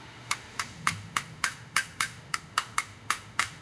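Pliers tapping the two push rods of a dual-flush button down into the flush valve: a quick run of light, sharp clicks, about three to four a second.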